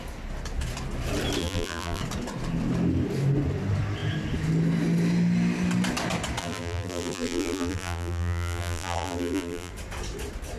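Domestic pigeons cooing in low, rolling calls, loudest about halfway through. Sharp wing flaps break in several times as birds take off and land.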